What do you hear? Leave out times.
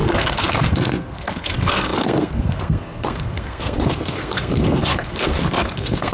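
A rake scraping and dragging dry grass, twigs and soil across the ground and onto a wooden board, in irregular strokes. A couple of sharp knocks come in between.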